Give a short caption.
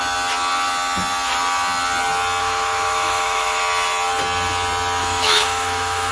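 Electric hair clippers running with a steady buzz while cutting hair, with a few light taps scattered through.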